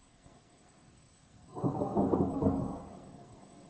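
A nearby thunderclap: it starts suddenly almost two seconds in, is loud for about a second, then rumbles away.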